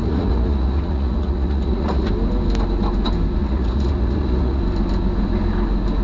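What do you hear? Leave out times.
Rally-prepared BMW E36 325's straight-six engine idling steadily while the car is stationary, heard from inside the stripped cabin.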